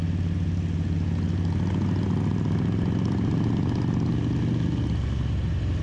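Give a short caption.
Harley-Davidson Road King's Twin Cam 88 V-twin running under way.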